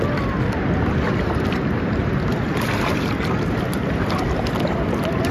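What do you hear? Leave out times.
Kayak paddles dipping and splashing in calm water over a steady wash of wind and water noise.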